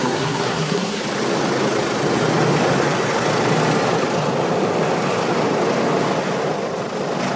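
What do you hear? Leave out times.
Automatic car wash machinery and water spray heard from inside a car's closed cabin as a steady, muffled noise.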